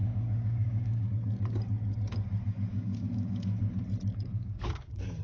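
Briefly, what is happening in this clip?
Kicker Solo-Baric L5 10-inch subwoofer in a custom enclosure playing loud, deep bass that pulses in level.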